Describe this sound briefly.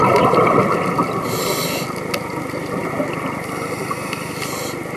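Underwater sound of a scuba diver breathing through a regulator.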